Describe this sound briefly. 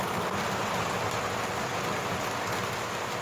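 A steady, even hiss with a few faint ticks, like rain on a surface.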